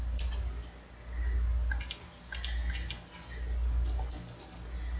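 Computer keyboard keystrokes and mouse clicks, scattered and irregular, over a low rumble that swells and fades a few times.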